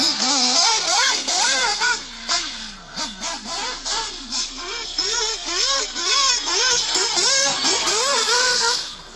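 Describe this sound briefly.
Nitro RC buggy's FX two-stroke glow engine revving high and dropping back over and over, its pitch sweeping up sharply as the buggy accelerates and falling as it lets off.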